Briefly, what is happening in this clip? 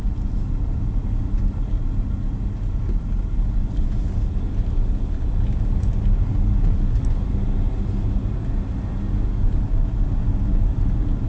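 Car driving on a city road: a steady low rumble of engine and tyre noise.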